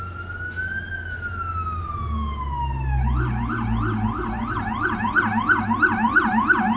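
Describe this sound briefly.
An emergency vehicle's siren going by.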